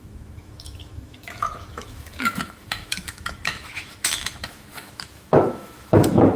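Glass reagent bottles and small glass beakers clinking and tapping, with a short trickle of solution poured into the beakers and caps screwed back on. Near the end come two louder knocks as glass bottles are set down on the wooden bench.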